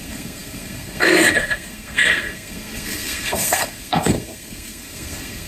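A spoon scraping and knocking in a glass bowl of whipped cream, in a handful of short, separate sounds. The loudest comes a little under one and a half seconds in.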